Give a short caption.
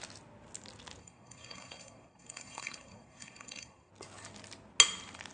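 Spoon stirring chopped citron pieces and chilli powder in a glass bowl: faint, irregular wet squelching and scraping.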